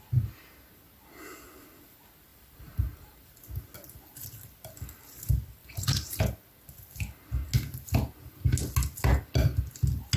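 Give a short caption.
Hands squishing and kneading glossy slime in a glass dish.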